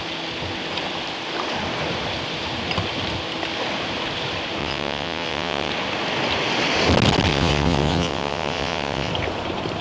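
River water rushing steadily over a shallow rocky riffle, small rapids running white. About seven seconds in, a louder, rougher rumbling burst lasts about a second.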